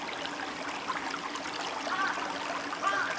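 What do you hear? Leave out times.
Shallow stream of clear water running over pebbles and rocks, a steady babbling trickle.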